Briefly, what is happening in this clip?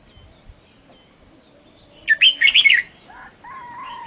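Red-whiskered bulbul singing.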